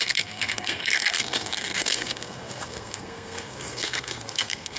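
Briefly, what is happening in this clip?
Hand food-preparation noises.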